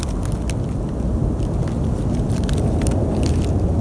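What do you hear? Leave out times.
Wind rumbling on the microphone.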